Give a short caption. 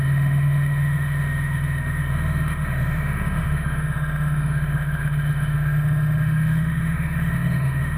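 Motorcycle engine running under way, heard from the rider's own bike, its pitch rising and falling with the throttle.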